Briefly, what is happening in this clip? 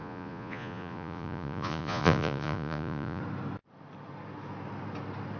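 An oven door is opened and two metal donut pans are slid onto the oven's wire rack: a series of sharp knocks, clicks and scrapes over a steady background hum.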